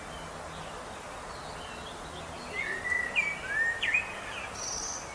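Outdoor background noise with a faint steady low hum. Birds chirp several times, short sliding calls, from about two seconds in, and a brief high trill sounds near the end.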